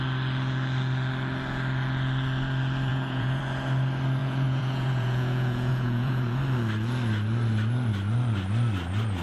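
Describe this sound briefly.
Ford 8700 tractor's six-cylinder diesel running flat out while pulling a sled.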